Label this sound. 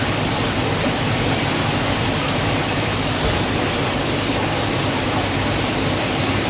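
background noise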